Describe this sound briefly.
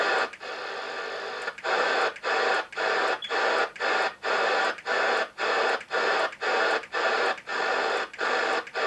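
Albrecht AE6199 CB radio hissing with static from its speaker, the squelch turned fully down on empty channels.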